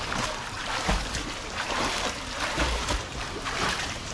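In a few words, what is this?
swimmer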